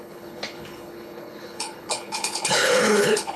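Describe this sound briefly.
A steady low hum with a faint hiss.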